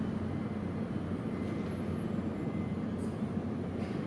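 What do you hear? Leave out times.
Steady city street traffic noise.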